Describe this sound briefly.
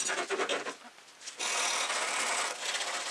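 Brush scrubbing the bare metal body of a die-cast model car, rubbing off paint flakes softened by paint remover. Scattered faint clicks and crackles come first.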